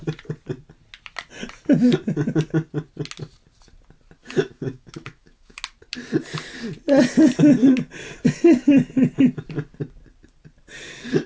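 A man laughing in bursts, loudest in the second half, between small crinkles and clicks from a Kinder Joy egg being handled and unwrapped.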